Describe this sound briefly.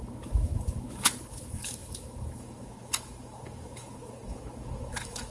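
Hand-handling sounds of a toy front-loader garbage truck and the small cardboard carton on its forks: a few scattered sharp clicks of plastic parts and cardboard, with light rustling and a low rumble of handling.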